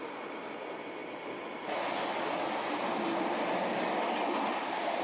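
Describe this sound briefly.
High-pressure washer lance spraying water onto a car's bodywork and wheels, a dense hiss that rises and falls in level.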